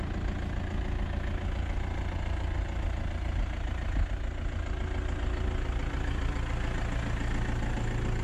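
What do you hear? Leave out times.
Case IH Farmall 75 C tractor's diesel engine idling steadily.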